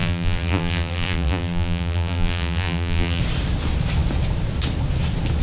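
Soft rustling and a few light, scattered clicks of hands and cloth moving, as a towel wipes oil off a patient's back, over a steady low hum.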